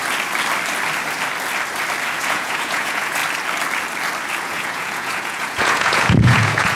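Audience applauding: a steady patter of many hands clapping. A brief low thump, close to the microphone, comes about six seconds in.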